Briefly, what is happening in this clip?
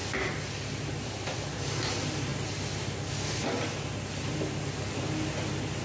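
Steady kitchen background noise with three short knocks off-camera.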